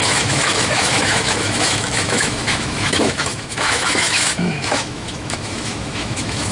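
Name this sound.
foam slabs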